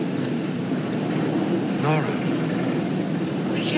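Metro train carriage running, heard from inside the car as a steady, dense rumble, with a brief voice about two seconds in.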